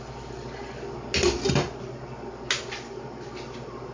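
Glass lid being set on a stainless steel cooking pot: two clattering knocks about a second in, then a lighter click about a second later, over a steady low hum.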